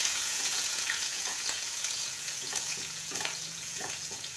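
Sliced onions sizzling in hot mustard oil in a nonstick kadai. A wooden spatula stirs them, scraping and tapping against the pan several times from about one and a half seconds in.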